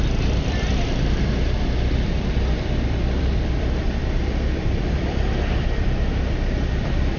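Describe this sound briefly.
Steady road and wind noise heard from a moving motorbike in town traffic, heaviest in the low end, with the bike's engine and passing scooters and cars mixed in.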